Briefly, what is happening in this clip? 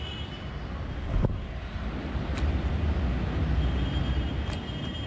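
Steady low outdoor rumble of wind on the microphone and distant city traffic.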